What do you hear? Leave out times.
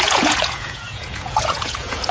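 Shallow muddy water sloshing and splashing in irregular small bursts as someone wades and gropes through it by hand for fish.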